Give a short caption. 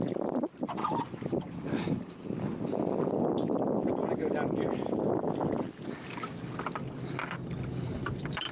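Indistinct voices over sloshing water, with scattered sharp clicks and knocks.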